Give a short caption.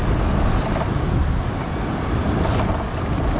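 Wind rushing over the microphone while riding along a gravel track, with tyres rolling on the gravel and scattered small ticks and crunches.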